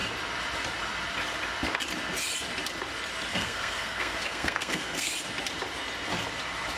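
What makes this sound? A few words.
bottling machine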